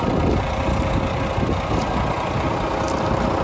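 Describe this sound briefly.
Renault T460 tractor unit's 460 bhp Euro 6 diesel engine idling steadily.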